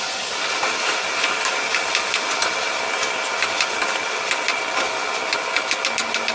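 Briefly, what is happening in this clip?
Wooden spatula stirring and tossing rice in a nonstick pan, with irregular sharp clicks and knocks as it strikes the pan.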